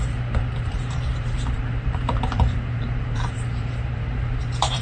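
Hands handling a new iPhone 15 Pro Max: soft taps, small clicks and rustling as the paper cover is peeled off the screen, with one sharper click near the end. A low, steady hum runs underneath.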